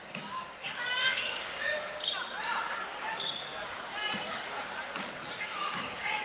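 Gym sound of a basketball game on a hardwood court: a ball dribbling, sneakers squeaking in many short chirps, and a crowd talking in the background of a large hall.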